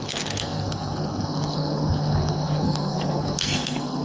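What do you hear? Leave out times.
Dry twigs snapping and cracking, about a dozen sharp snaps spread out, as kindling is broken and fed onto a small fire just lit in a grass tinder bundle. Insects chirp steadily underneath.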